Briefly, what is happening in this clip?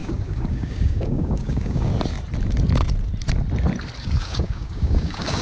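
Wind buffeting the microphone with a heavy, uneven low rumble, over water slapping against a small boat's hull, with a few short knocks.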